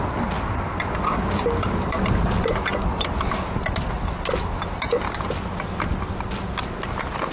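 Irregular light clicks and taps of small metal hardware being handled and fitted at a motorcycle's front fork while a headlight bracket is mounted, a few clicks a second and one sharper knock about two and a half seconds in.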